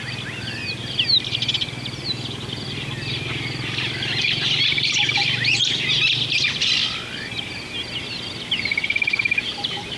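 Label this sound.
birds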